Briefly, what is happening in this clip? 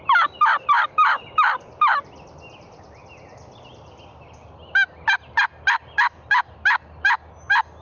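Hen turkey yelps made on a turkey call.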